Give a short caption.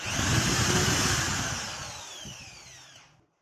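Electric drill boring pilot holes into a wooden board.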